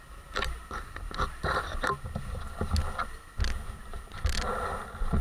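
Irregular knocks, clicks and clatter, several with low thumps, over a faint steady high whine: handling and rattle noise on a motorbike-mounted camera while the bikes stand at rest.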